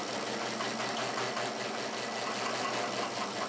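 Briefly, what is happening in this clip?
Benchtop milling machine cutting a 100-thousandths-deep slot in square bar stock with a half-inch end mill: loud, steady cutting noise over the spindle motor's hum.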